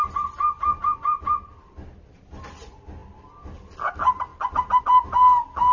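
Zebra dove (perkutut) cooing. A fast run of short, clipped coos ends about one and a half seconds in. After a pause, a second run starts about three and a half seconds in, its notes growing longer toward the end.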